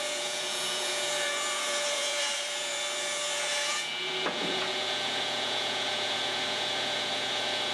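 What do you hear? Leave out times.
Table saw running and cutting wood.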